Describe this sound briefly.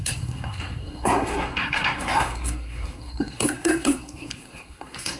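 Spoon and bowl clinking during a meal: scattered sharp clinks and knocks.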